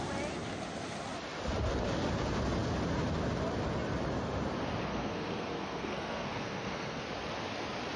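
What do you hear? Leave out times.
Ocean surf breaking and washing up the beach, with wind buffeting the microphone.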